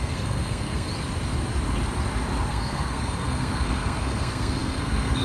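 Outdoor background: a steady high-pitched insect drone with a few faint short chirps over a low rumble.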